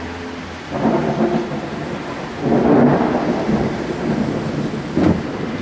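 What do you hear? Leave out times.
Thunder in several rolls over a steady background hiss.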